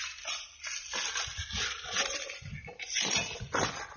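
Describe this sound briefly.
Taro leaves and stalks rustling and tearing as they are cut among the plants.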